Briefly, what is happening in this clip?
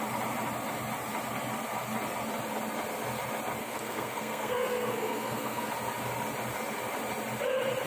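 Metal lathe running steadily while a twist drill held in the tailstock chuck bores into the spinning workpiece under a stream of cutting oil.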